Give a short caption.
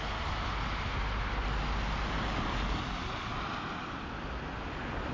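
Steady hiss of tyres on a rain-soaked road as cars and a van pass, mixed with rain and wind noise on the microphone.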